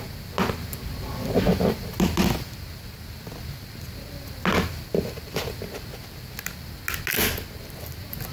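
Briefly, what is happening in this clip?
Irregular light taps, clicks and short rustles of thin plastic sheets and a glass screen panel being picked up, moved and set down on a wooden surface, along with handling noise.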